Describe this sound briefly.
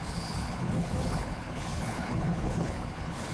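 Inside an RA2 diesel rail bus running at speed: a steady rumble of wheels on the rails and the running gear, with a faint steady whine. Short, high-pitched wheel squeaks and ticks come and go throughout.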